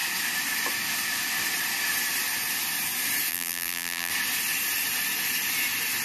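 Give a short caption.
Vertical band sawmill running, its band saw blade cutting through planks as they are fed along the table: a steady, loud, high hiss with a constant high whine.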